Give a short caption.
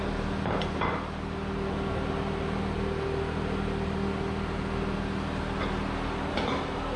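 Kitchen knife and ceramic plates knocking and clinking as watermelon is sliced and laid out on plates.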